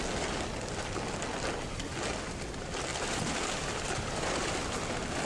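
Steady background noise of a large convention hall, with a few brief rustles and knocks from a display poster being handled, the clearest about halfway through.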